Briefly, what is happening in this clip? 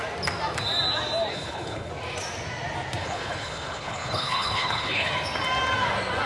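Volleyball being played on a hardwood gym floor.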